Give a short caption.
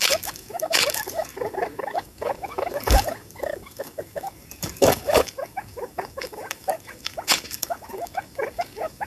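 Spurfowl pecking at seed on a tree stump and in a plastic bottle feeder: a busy patter of small taps and clicks, with a few louder sharp knocks.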